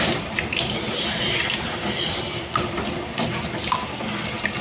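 Small plastic seasoning sachets crinkling faintly as they are squeezed out by hand, with a few sharper clicks of the plastic. The three loudest come about a second in, near three seconds and near four seconds.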